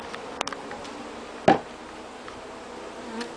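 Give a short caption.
Steady buzzing of a newly installed package of honeybees.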